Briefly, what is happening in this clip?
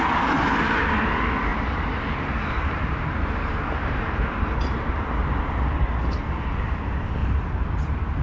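Street traffic.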